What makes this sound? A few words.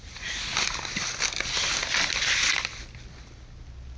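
cat eating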